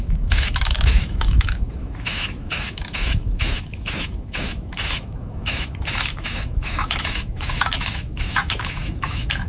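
Aerosol spray paint can (Rust-Oleum 2X Ultra Cover flat black paint-and-primer) spraying in short hissing bursts, about two a second, as the nozzle is pressed and released again and again.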